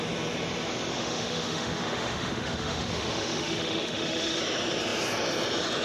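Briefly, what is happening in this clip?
Steady jet aircraft noise: a continuous rush with several steady humming tones underneath, unbroken throughout.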